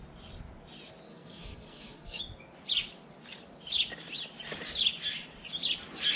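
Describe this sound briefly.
Small feeder birds chirping rapidly and continuously, several at once.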